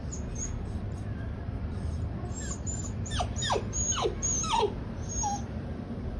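Dog whining in a run of short, high whimpers, each sliding down in pitch, starting about two seconds in: a dog too scared to take the stairs.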